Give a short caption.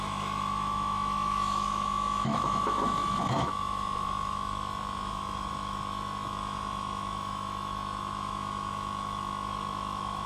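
Steady hum with a high whine from a Yihua 968DB+ hot-air rework gun's blower left running.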